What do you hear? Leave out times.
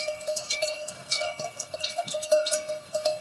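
Sheep bells clinking.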